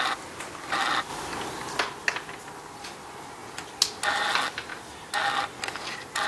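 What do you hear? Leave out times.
Camcorder lens motor whirring in repeated bursts as the lens zooms and refocuses, picked up by the built-in microphone.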